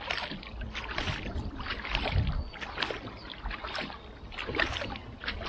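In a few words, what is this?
kayak paddle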